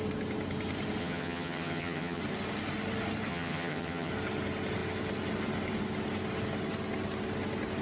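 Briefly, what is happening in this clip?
Excavator's engine running steadily at a constant pitch while it works the bucket.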